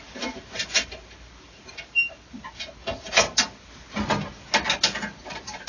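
Irregular light clicks, taps and scrapes from small metal parts and tools being handled in a gas furnace's burner compartment as the flame sensor is taken out. The clicks come closer together in the second half.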